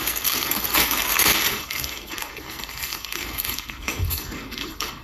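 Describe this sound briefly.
Thin clear plastic wrapping crinkling and rustling as it is pulled off a handbag's strap by hand, in irregular crackles.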